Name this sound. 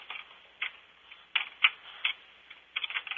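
barn owl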